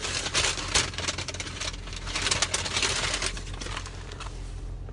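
Takeout food packaging being handled and opened: irregular paper rustling with quick clicks and taps, fading toward the end.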